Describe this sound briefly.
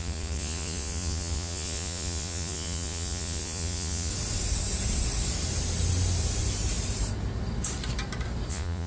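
Two aerosol spray-paint cans hissing as they spray paint onto a tub of water for hydro-dipping.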